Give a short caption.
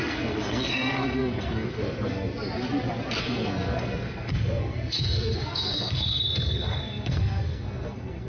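Volleyball being played in a gymnasium: repeated sharp thwacks of the ball being served, bumped and spiked, with players shouting calls, all echoing in the large hall.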